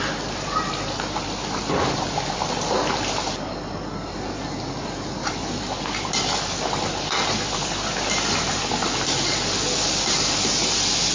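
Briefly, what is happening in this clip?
Puris deep-frying in hot oil, a steady sizzle.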